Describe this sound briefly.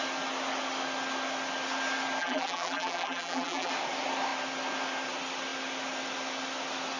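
Bucket Head wet/dry vac powerhead on a five-gallon bucket running continuously: a steady motor hum with a faint high whistle over the rush of air.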